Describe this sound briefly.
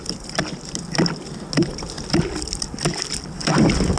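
A hatchet chopping a hole through thin lake ice, about 2 inches thick.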